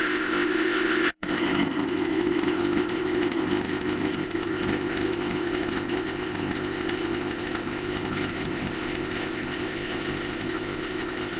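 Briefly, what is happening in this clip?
Kawasaki Z1's air-cooled inline-four idling steadily through a PAMS four-into-one collector exhaust.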